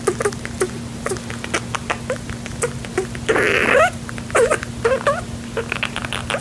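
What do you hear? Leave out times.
Senegal parrot making its soft little mating-dance noises: many faint clicks and brief squeaky clucks in an irregular stream.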